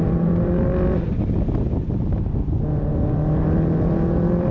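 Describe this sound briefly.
Car engine and exhaust under hard acceleration uphill.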